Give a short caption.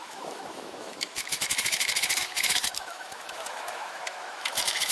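Small clicks and rustles of wires and plastic parts being fitted into the plastic housing of a Mosquito Magnet Patriot Plus.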